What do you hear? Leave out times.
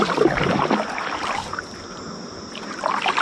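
Kayak paddle strokes in the water.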